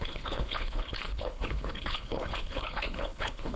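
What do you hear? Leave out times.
Close-miked eating: chewing and biting into spicy noodles and fish cake.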